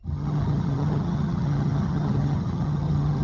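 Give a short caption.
Steady drone of an airplane in flight heard from inside the cabin: a constant low engine hum with a few steady tones over rushing air noise.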